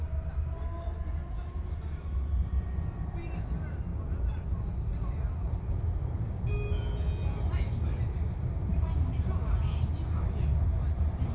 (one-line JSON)
{"title": "Changning District, Shanghai - Line 11(Shanghai Metro)", "date": "2013-11-23 15:54:00", "description": "from Xujiahui station to Jiangsu Road station, Crowd, Binaural recording, Zoom H6+ Soundman OKM II", "latitude": "31.21", "longitude": "121.43", "altitude": "7", "timezone": "Asia/Shanghai"}